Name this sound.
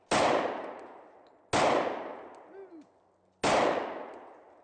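pistol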